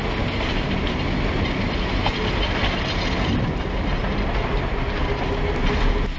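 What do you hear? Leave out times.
California Western Skunk Train passenger train running along the track, heard from beside an open car: a steady, loud running noise with a heavy low rumble from the wheels.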